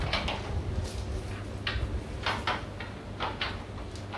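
Irregular light clicks and knocks, about two a second, over a steady low hum.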